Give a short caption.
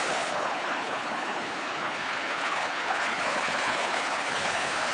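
Small Gulf of Mexico waves breaking and washing up a sand beach.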